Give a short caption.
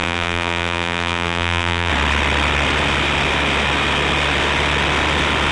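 Electric motor and propeller of an RC Super Cub LP floatplane in flight, heard from an onboard camera: a loud, steady high whine over a constant low drone and a dense rushing noise.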